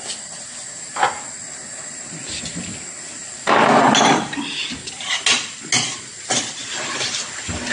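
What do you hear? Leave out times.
Cooking utensils clinking and knocking against a steel cooking pot on a gas hob: a scattering of sharp taps.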